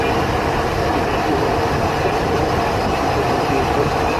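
Steady rumble and road noise of a moving vehicle, with a constant drone running through it.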